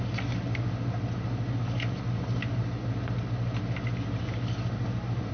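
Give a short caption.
Paper die-cuts and embellishments being picked through by hand in plastic storage baskets: scattered light rustles and clicks of paper and plastic, over a steady low hum.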